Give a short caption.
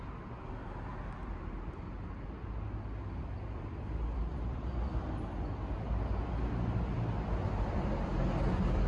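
Street traffic noise.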